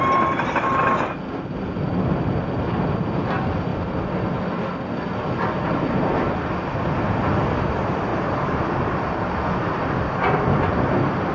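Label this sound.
mobility scooter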